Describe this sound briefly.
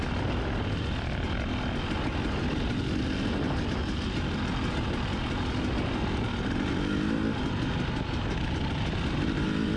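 Husqvarna TX300i two-stroke fuel-injected dirt bike engine heard close up while riding.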